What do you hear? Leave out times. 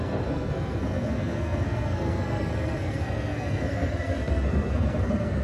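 Gothenburg tram pulling into an underground station: a whine that falls slowly in pitch as it brakes over the rumble of the wheels, echoing off the station walls.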